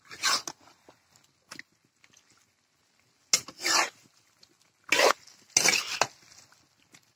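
A spatula scraping and stirring chunks of chicken and potato in a wok, in four or five short strokes with quiet pauses between them.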